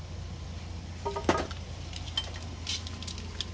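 Clicks and light rattles of trailer hitch hardware being handled: safety chains and the trailer-light wiring cable at the tongue. One sharp click comes about one and a half seconds in, and several lighter clicks follow in the second half, over a steady low hum.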